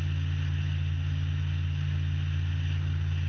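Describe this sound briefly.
Rotax 912ULS four-stroke flat-four engine of a Tanarg trike ultralight running steadily at constant power, driving its three-bladed propeller: a loud, even low drone with a hiss over it and no change in pitch.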